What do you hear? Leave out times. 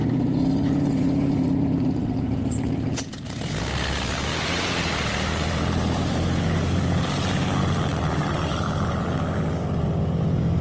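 Supercharged race-boat engine idling steadily.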